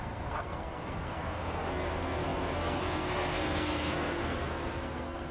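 Motor vehicle engines running, a steady drone with a low hum that swells to its loudest a little past the middle and then eases off.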